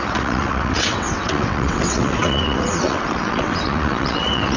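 Diesel multiple unit train approaching slowly: a steady low rumble with scattered sharp clicks, the loudest about half a second in.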